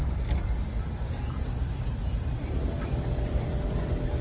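Steady low rumble of outdoor background noise, with a faint held hum joining about three seconds in.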